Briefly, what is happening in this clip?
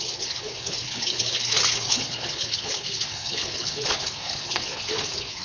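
Water running steadily.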